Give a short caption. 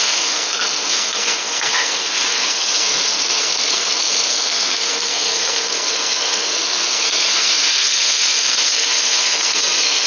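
Winter bamboo shoots and cured pork being stir-fried: a steady sizzle of hot oil with scattered clicks and scrapes of a spatula stirring the food.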